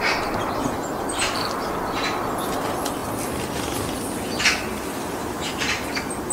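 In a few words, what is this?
bird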